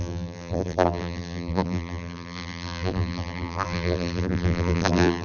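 Diesel excavator engine running steadily, with several sharp knocks at irregular intervals over it.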